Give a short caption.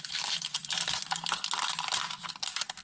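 Foil Pokémon TCG booster pack wrapper crinkling and crackling as it is torn open and handled.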